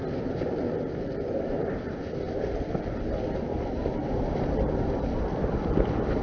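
Norco Fluid FS3 full-suspension mountain bike rolling over a leaf-covered dirt singletrack: a steady, low rumble of the tyres over the ground and dry leaves, with a few small knocks from the bike on the trail.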